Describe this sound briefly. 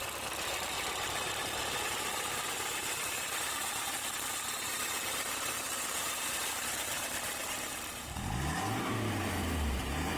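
1986 Alfa Romeo Spider's 2.0-litre four-cylinder engine running steadily.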